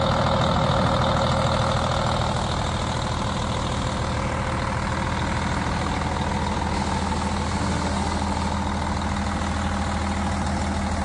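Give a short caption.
2001 Cummins ISM 330, a 10.8-litre inline-six diesel, idling steadily.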